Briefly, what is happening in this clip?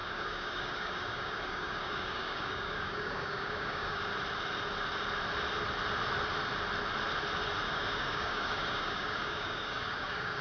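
Inline-four sport motorcycle cruising at a steady speed, with loud wind rushing over the microphone and the engine running steadily beneath it.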